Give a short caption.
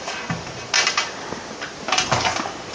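Toshiba Satellite L755 laptop being handled and turned over: a string of irregular light clicks and knocks from its plastic case.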